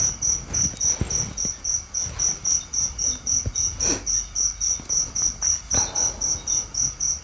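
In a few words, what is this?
cricket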